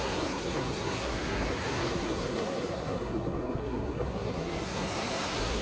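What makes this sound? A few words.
wind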